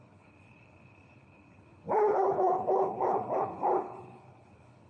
Dog bark, Open window, Human movements, -23LUFS
Recorded in Budapest (Hungary) with a Zoom H1.
ambience, animal, bark, barking, cricket, distant, dog, field-recording, growl, growling, human, movement, night, rumble, sigh, talk, traffic, window